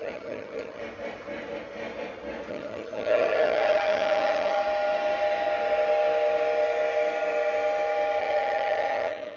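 Lionel Lehigh Valley #2101 O-gauge steam locomotive's onboard sound running with a quick, even chuffing. About three seconds in it sounds a long steam whistle of several tones together, held for about six seconds; the whistle breaks off briefly near the end and sounds again.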